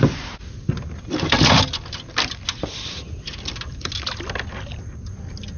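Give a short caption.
Handling noise in a fishing kayak.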